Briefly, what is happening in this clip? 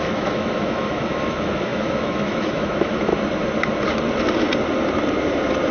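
Diesel cab air heater (Webasto-type) running, its fan blowing air in a steady whir with a faint hum.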